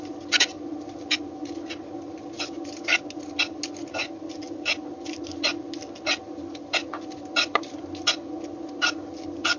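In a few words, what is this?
sprinkling crumbs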